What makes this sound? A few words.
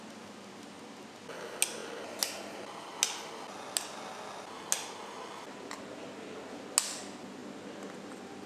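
spray gun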